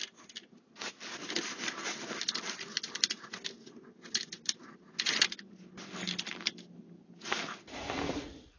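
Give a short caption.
Ratcheting ring spanner clicking in quick runs with short pauses as it tightens a pit bike's rear axle nut, with light metallic rattling of the tools.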